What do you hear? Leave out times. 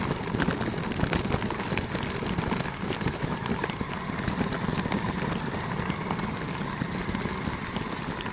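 Sped-up riding noise of an electric bike on a dirt field track.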